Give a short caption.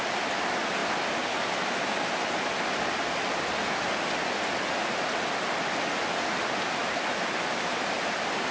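Steady rain falling on the surface of a lily pond, an even, unbroken hiss of drops striking water and lily pads.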